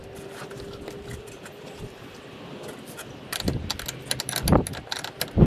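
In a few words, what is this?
wrench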